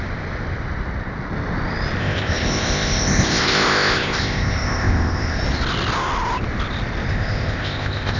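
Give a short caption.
Airflow rushing over the microphone of a small keychain camera riding on a Cularis RC glider in flight: a steady, loud rushing hiss. A faint high whine drifts in and out through it.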